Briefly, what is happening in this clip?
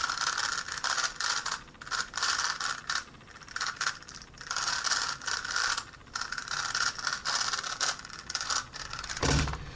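GAN Megaminx being turned at speed: rapid, irregular clicking and rattling of the plastic faces.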